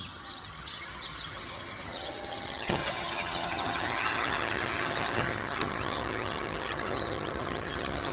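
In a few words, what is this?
outdoor ambience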